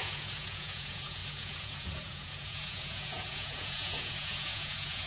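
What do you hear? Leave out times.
Finely chopped onions sizzling in hot butter and oil with whole spices.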